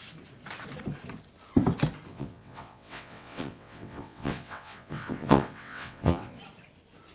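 Wooden parquet panels being set down and pushed together on a wooden workbench: a run of separate hollow knocks and clunks at irregular intervals, some in quick pairs, stopping shortly before the end.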